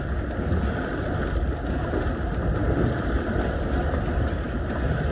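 Steady wind buffeting the microphone, a continuous low rumble with no distinct events.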